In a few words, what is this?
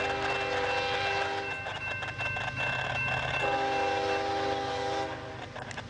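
train horn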